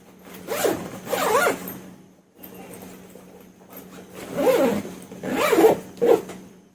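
Wrogn backpack's zipper being pulled along in two runs, one about half a second in and another about four and a half seconds in.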